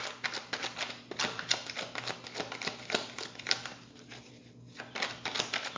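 Tarot cards being shuffled and handled by hand: a quick, irregular run of card clicks and snaps, with a short lull about three and a half seconds in.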